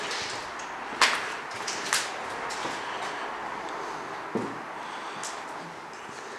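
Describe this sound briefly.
Footsteps scuffing and crunching over debris on a floor, with a few sharp knocks, over a steady background hiss.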